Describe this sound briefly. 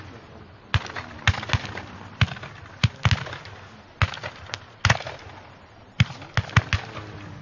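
A row of seven 1.5-inch Silver Glittering & Purple Tip roman candles firing.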